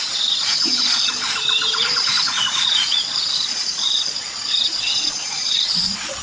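Forest ambience of insects chirring steadily, with short high chirps repeating throughout and a brief rapid trill about one and a half seconds in.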